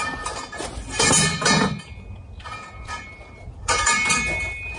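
Greenhouse kit frame tubes clinking and knocking together as they are pushed and seated into place: a knock at the start, a cluster of clinks about a second in and another about four seconds in, each leaving a short metallic ring.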